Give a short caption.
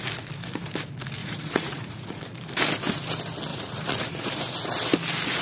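Plastic packaging crinkling and rustling as a thin black plastic bag and air-cushion bubble wrap are handled and cut open with scissors, with irregular sharp crackles and snips. A steady low hum runs underneath.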